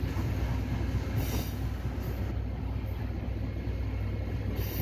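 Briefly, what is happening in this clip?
Passenger train led by an EMD GT26CW diesel locomotive, heard from aboard as it pulls away.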